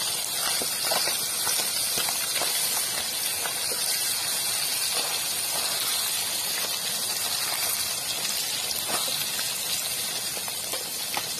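Fish sizzling as it fries in hot coconut oil in an aluminium pan, a steady hiss with scattered small clicks and taps from spitting oil and the spatula against the pan.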